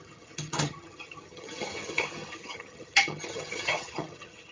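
Steel ladle stirring a thin spinach-and-mutton curry in an aluminium pressure-cooker pot, scraping and knocking against the pot's sides. There are several sharp metal clinks; the loudest comes about three seconds in.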